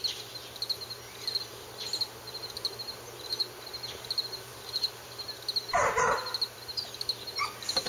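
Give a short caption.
Insects chirping in a steady, even pulse throughout.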